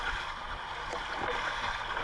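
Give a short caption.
Shallow river current running and splashing around the waders at the bank, with frequent sharp knocks and splashes as a netted sockeye salmon is handled at the water's edge.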